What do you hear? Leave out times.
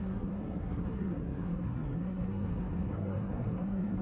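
Yamaha R15 motorcycle's single-cylinder four-stroke engine running under way.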